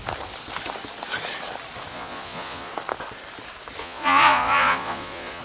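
Hurried footsteps crunching through dry grass and brush, with twigs and branches rustling and snapping against clothing and the camera. About four seconds in, a short, loud pitched call, like a voice, rises over it for under a second.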